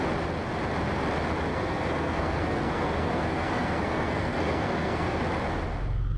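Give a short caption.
Floatplane in flight: a steady engine and propeller drone under a loud rush of wind on the microphone.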